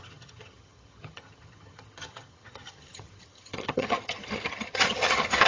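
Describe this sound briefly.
Hand tools and a cassette deck's chassis being handled, with small hard clicks and clatter.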